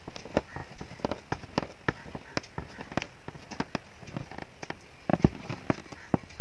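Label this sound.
embroidery hook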